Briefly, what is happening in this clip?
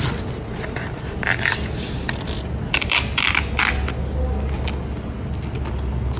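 Pages of a Maruman Mnemosyne twin-ring notebook being handled and turned.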